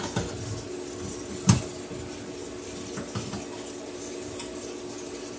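Screwdriver backing out the cover screws of a metal electrical subpanel: a few small metallic clicks and scrapes, with one sharper click about one and a half seconds in, over a steady low hum.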